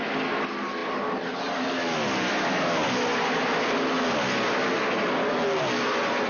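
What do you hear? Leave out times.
NASCAR Sprint Cup stock cars' V8 engines running at speed in practice, several cars passing close by in turn. Each engine note falls in pitch as a car goes past, over a steady loud din of cars around the track.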